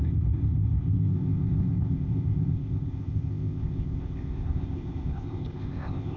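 Jet airliner cabin noise on landing: a loud, steady low rumble of the engines and rushing air, heard from inside the cabin.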